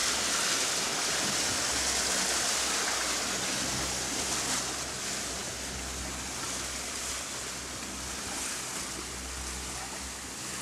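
Boat under way through choppy water: the steady rush of water and wind over the low, even hum of its twin outboard motors.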